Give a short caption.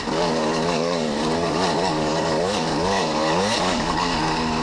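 Enduro dirt bike engine under hard riding, its pitch rising and falling again and again as the throttle is worked.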